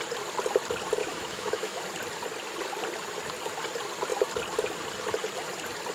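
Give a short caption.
Small forest stream running steadily over rocks, with a thin steady high-pitched tone above the water.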